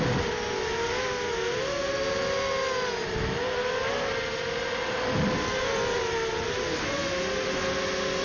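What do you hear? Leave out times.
Brushless motors and 5-inch props of a ZMR250 racing quadcopter, heard from its onboard camera: a continuous buzzing whine of several close tones that dip and bend apart several times as the throttle changes and hold steady in between, over a constant rush of air.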